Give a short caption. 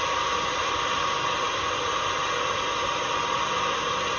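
A steady machine whir and hiss, like a motor or fan running at a constant speed, with a fixed hum in it that does not change.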